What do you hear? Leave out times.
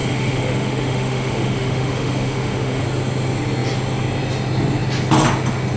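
Steady hiss of a handheld gas blowtorch browning Italian meringue, over the constant hum of kitchen ventilation.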